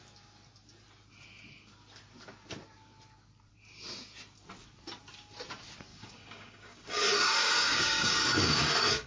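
Compressed air from a Quik-Shot inversion unit rushing out in a loud hiss for about two seconds near the end, as the pipe liner finishes inverting. Before that, only a faint steady hum and a few small knocks.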